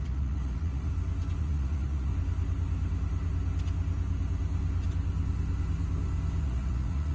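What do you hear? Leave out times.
IMT hydraulic-driven air compressor running steadily under PTO, pumping up the air tank as the pressure climbs toward its 150 psi cut-out. The truck's Cummins diesel idles beneath it.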